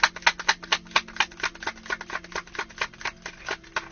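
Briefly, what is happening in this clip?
A tarot deck being shuffled by hand.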